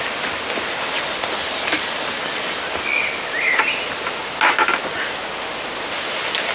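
Outdoor forest ambience with a steady hiss and a couple of short bird chirps. Sharp crunching clicks sound in a cluster about two-thirds of the way in, the loudest part, and again near the end.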